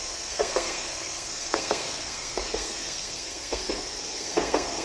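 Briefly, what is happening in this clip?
A steady high-pitched drone of summer insects in the fields.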